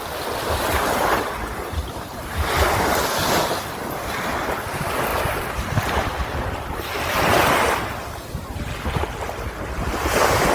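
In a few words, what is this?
sea waves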